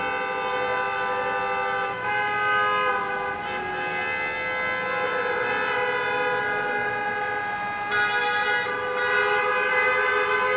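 Many car horns honking together in long held blasts from a slow convoy of cars, several pitches overlapping, the mix of tones changing every few seconds.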